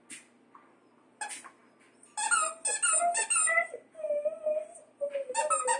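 Squeaky plush platypus toy squeaked by a Siberian husky chewing it: two single squeaks, then a quick run of squeaks, a longer wavering squeal about halfway through, and another quick run near the end.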